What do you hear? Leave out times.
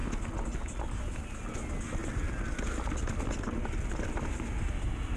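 Mountain bike descending fast on a dirt trail covered in dry leaves: steady wind buffeting the camera microphone and tyre rumble, with many quick rattling clicks from the bike over the rough ground.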